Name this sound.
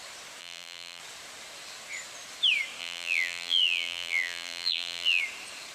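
songbird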